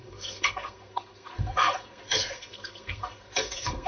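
Metal spoon clinking and scraping against a stainless steel pot while stirring seasoned raw meat, in several irregular strokes, the sharpest about two and a half seconds in and again near the end.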